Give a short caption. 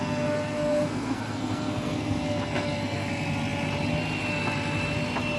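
A JCB 3DX backhoe loader's diesel engine runs steadily with a high whine over it while the machine works.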